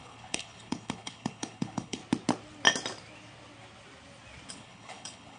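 A quick run of a dozen or so sharp metal clicks as a loose saw chain's links are worked with pliers. This is followed by one louder, ringing metal clink as the pliers are set down on the concrete floor, then a few faint chain clicks.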